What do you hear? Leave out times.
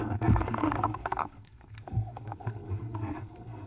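Underwater commotion right after a speargun shot: a speared zebra seabream struggling on the spear shaft.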